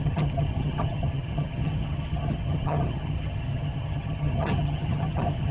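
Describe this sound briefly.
Long-distance passenger train running on the rails, heard from inside the carriage.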